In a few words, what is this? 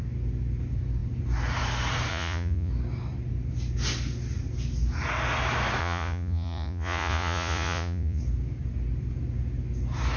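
breath blowing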